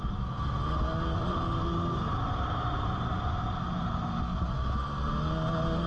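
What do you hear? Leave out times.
Dirt bike engine running at speed, its pitch rising and falling several times as the throttle is worked. Wind buffets the on-board camera's microphone as a heavy low rumble.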